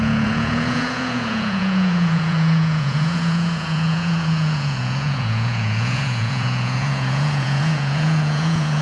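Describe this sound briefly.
Super farm pulling tractors' turbocharged diesel engines running flat out while pulling the sled, one tractor after another. Each engine's note sags under the load and recovers, wavering at times.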